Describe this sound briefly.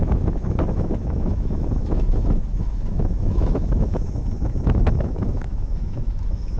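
Loud wind rushing over the microphone with the low rumble of a moving car, with scattered knocks and rattles from the ride.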